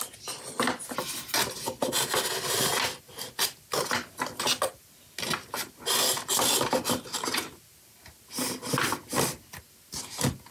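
Small objects being picked up, shifted and set down by hand: irregular rubbing, scraping and light knocks, with short pauses between them.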